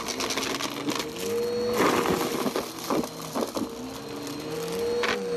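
Bissell upright vacuum running over carpet with a steady whine, its pitch sliding up and down as it is pushed back and forth. It crunches and crackles as it sucks up scattered debris, loudest about one and a half seconds in and again near the end.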